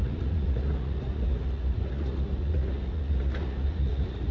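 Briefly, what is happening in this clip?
A steady low rumble of building machinery or ventilation in a basement corridor, with a faint constant high whine and light, irregular ticks.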